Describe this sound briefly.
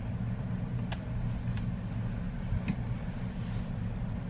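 A steady low hum, like a motor or engine running, with a handful of short, light clicks scattered through it.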